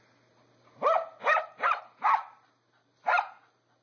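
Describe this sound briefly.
Dog barking, about a dozen sharp, loud barks in groups of two to four with short pauses between.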